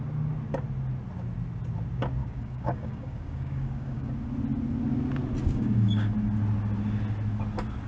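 A motor vehicle engine running steadily, its low pitch shifting up and down a few times. Scattered light clicks and knocks from the scooter's seat being handled.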